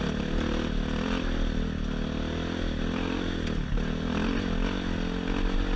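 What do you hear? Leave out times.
Dirt bike engine running under throttle along a rough trail, its pitch rising and falling as the rider rolls on and off the gas, with clattering knocks from the bike over bumps.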